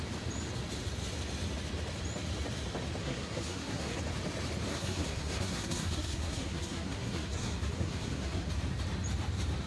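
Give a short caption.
Freight train's tank cars and covered hopper cars rolling past, their steel wheels clacking over the rail joints in a loud, steady rush.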